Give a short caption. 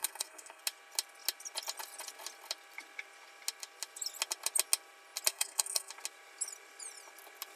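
Light clicking and clattering of small hard objects being handled, coming thick and fast in places, over a steady faint hum.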